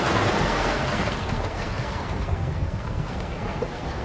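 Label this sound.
sea waves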